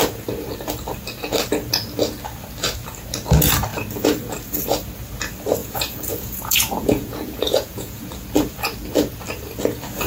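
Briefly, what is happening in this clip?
A person chewing food close to the microphone, with crunches and sharp, irregular clicks and crackles.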